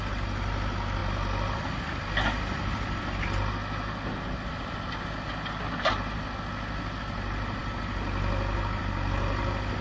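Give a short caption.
Diesel engines of a JCB backhoe loader and farm tractors running in a steady low drone.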